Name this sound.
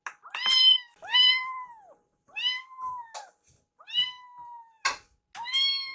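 kitten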